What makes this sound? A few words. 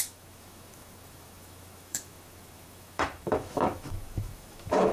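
folding knife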